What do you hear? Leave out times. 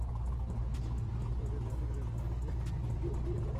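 Chevrolet Camaro's engine idling close by, a steady, deep low rumble that carries on throughout.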